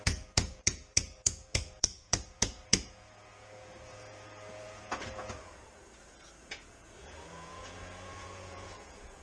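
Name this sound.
knocking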